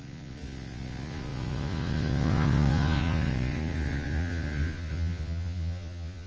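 A motor vehicle's engine passing by, growing louder to a peak about two and a half seconds in, then fading away.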